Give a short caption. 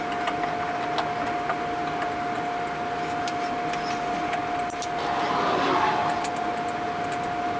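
Sped-up work sounds of a screwdriver and screws on a ceiling fan's metal mounting bracket and canopy.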